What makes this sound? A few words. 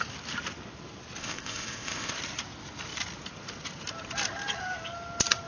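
bamboo sticks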